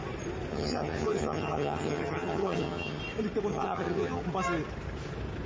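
Voices talking over a steady background of street noise.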